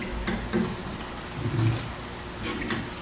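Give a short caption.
Irregular light clicks and soft knocks of a compound microscope being handled: its knobs are turned and the objective is changed to zoom in on a sample.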